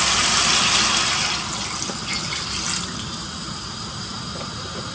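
Water poured from a plastic measuring jug into a stew pot of browned beef cubes, splashing. The stream is loudest in the first second and a half, then eases to a quieter, steady pour.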